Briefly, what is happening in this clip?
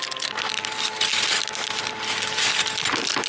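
Camp cooking sounds.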